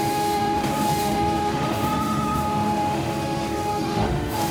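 Forestry harvester running while its head feeds and delimbs a conifer log: a steady machine rumble with a constant high whine, briefly breaking off about four seconds in.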